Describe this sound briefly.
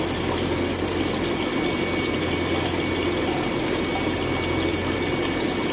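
Water running steadily into a fish holding tank, with a constant low hum beneath it.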